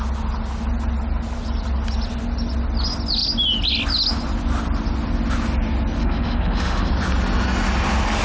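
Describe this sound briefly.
Birds chirping over a steady low vehicle engine rumble that grows louder throughout.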